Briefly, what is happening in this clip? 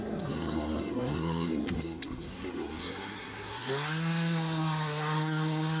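Two-stroke chainsaw revved in short bursts, its pitch rising and falling several times.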